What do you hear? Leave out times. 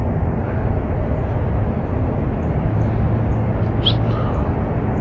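Steady low outdoor rumble.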